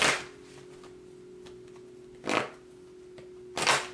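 A tarot deck being shuffled in the hands: three short bursts, one at the start, one about two and a half seconds in and one near the end, over a faint steady hum.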